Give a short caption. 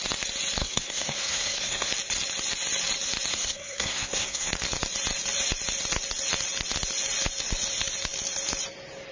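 Stick (shielded metal arc) welding a steel pipe joint.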